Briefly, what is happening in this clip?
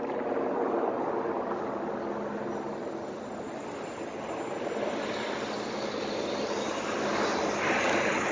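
City street traffic with a helicopter flying overhead: a steady engine drone throughout.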